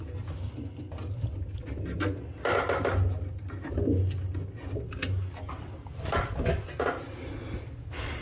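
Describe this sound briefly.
Irregular clicks, taps and knocks of hands working on the parts and wiring inside a Worcester Bosch Greenstar 12i boiler's casing, around its fan.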